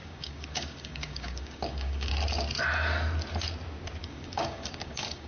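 Plastic parts of a Takara Masterpiece Tracks transforming-robot figure clicking and creaking as they are handled and unfolded, with the door panels pried apart. The clicks are small and irregular, with a few sharper snaps near the end.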